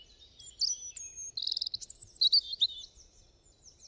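Songbirds chirping and whistling: a run of short high calls with a rapid trill about one and a half seconds in, fading out near the end.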